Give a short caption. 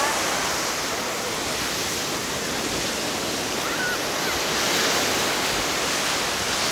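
Steady wash of surf breaking on a sandy shore of a rough sea, with wind on the microphone. A few faint distant voices of people on the beach cut through now and then.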